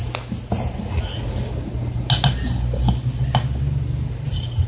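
A spoon knocking against a bowl while cornstarch and water are stirred into oobleck: a few faint, scattered clicks, two close together about halfway through, over a low steady hum.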